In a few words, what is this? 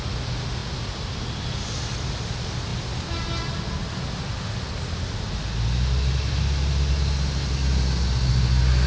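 train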